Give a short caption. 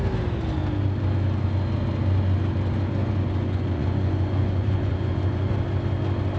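Rotax 912ULS four-cylinder boxer engine and propeller of an ultralight running steadily at low power while taxiing on grass, heard from inside the cockpit.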